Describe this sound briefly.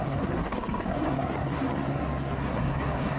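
Mil Mi-26 heavy-lift helicopter in flight: a steady, unbroken run of rotor and turbine noise with a low hum underneath.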